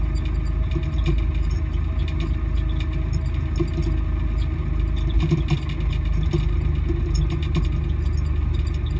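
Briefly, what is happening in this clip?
Volvo BM 430 tractor engine running steadily while pulling a plough, heard inside the cab with the cab rattling.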